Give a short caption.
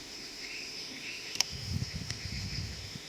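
Steady, high, pulsing insect chirring in the background.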